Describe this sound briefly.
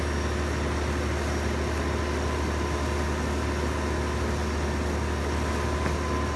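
A crane's engine running under load as it hoists its hook and cables.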